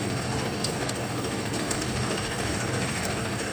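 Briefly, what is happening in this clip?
An engine idling steadily, with a few faint light clicks over it.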